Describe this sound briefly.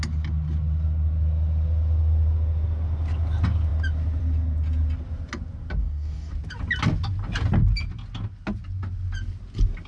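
John Deere 410G backhoe pilot control pedestal arm being worked up and down on its freshly replaced gas cylinder, giving sharp clunks and knocks as it is moved and hits its stops.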